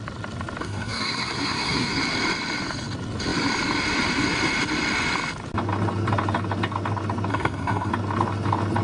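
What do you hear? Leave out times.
Metal-turning lathe running, its cutting tool taking cuts on a steel workpiece. The sound changes several times as cuts go on and off.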